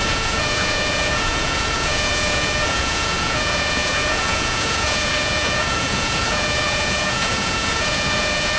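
Emergency-vehicle two-tone siren (German Martinshorn) sounding, switching steadily between a high and a low pitch, over steady background noise.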